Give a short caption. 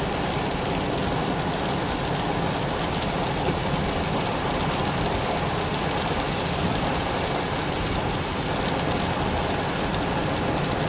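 Steady cabin noise of a 2001 Subaru Legacy Outback wagon cruising on a wet road in the rain: an even hiss and rumble of tyres on wet pavement mixed with rain on the car and the engine.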